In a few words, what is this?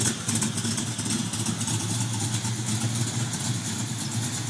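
car engine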